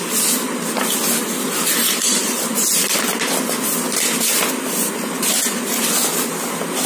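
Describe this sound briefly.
Pencil sketching on paper: short, irregular scratchy strokes over a steady background hum.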